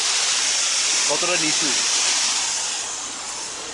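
A rushing hiss, strongest in the upper range, that holds for about three seconds and then fades, with a short spoken word about one and a half seconds in.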